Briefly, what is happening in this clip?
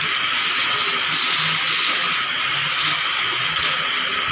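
Black plastic bag wrapping rustling and crinkling in short, irregular bursts as it is pulled and torn off a parcel, over a steady hiss.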